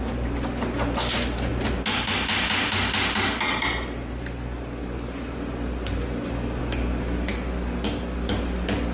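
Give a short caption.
Spray paint art handling noise: scattered clicks and taps.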